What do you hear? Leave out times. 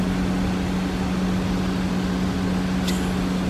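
Steady engine and road noise heard inside a moving car, with a constant low hum that holds one pitch throughout.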